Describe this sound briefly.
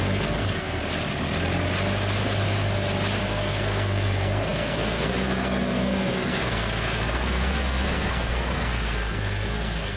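A 4WD ute's engine revving up and easing off in turn as it crawls through deep mud ruts, with the rush of tyres working in the mud.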